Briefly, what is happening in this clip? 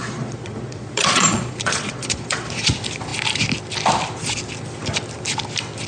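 Wooden pestle pounding chillies, tomatoes and green beans in a mortar for papaya salad.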